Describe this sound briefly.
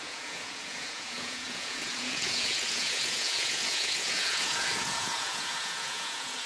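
Electric train sound from a model train's ESU sound decoder, played through its small loudspeaker.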